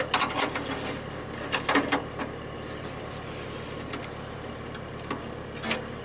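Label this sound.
wrench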